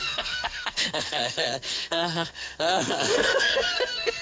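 A man laughing hard in quick, broken bursts, several a second.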